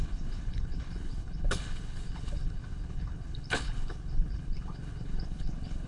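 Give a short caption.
Low, steady rumble of wind on the microphone.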